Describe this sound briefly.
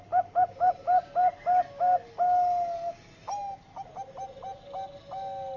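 Bangkok-strain zebra dove (perkutut) singing.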